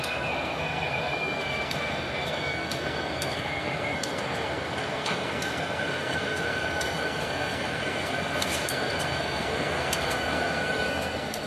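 Freight train's diesel locomotives passing close by: a loud, steady rumble of engines and rolling wheels, with a thin, drawn-out high squeal from the wheels and scattered metallic clicks.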